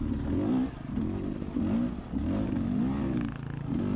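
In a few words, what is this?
dirt bike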